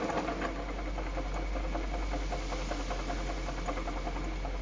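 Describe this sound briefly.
Gas-fired model hot-air (Stirling cycle) fan motor running, its crank and linkages clattering with rapid ticks over a steady hiss.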